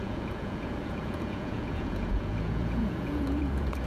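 Steady low rumble and noise of a moving vehicle, heard from inside, growing a little louder about three seconds in.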